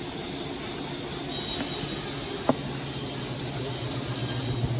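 Steady hum of background machinery, a low drone with a high thin whine over it, and one sharp click about two and a half seconds in.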